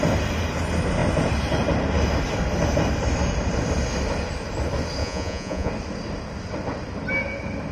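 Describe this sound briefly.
A diesel railcar crossing a steel truss railway bridge, its rumble of engine and wheels on the bridge swelling as it approaches and fading as it moves away. A few brief high squeals sound over the rumble.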